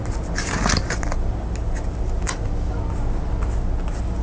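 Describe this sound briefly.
Tarot cards being dealt and flipped over on a velvet cloth: scattered soft clicks and swishes of card stock.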